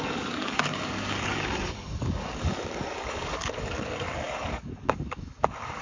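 Notched trowel scraping thin-bed mortar along the top of aerated-concrete blocks, spreading it into ridges, with a few sharp clicks near the end.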